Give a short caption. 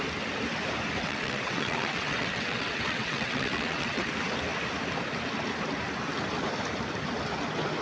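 Muddy floodwater rushing steadily through a gap in a field channel's bank, a continuous gushing.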